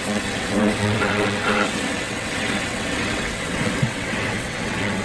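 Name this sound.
engine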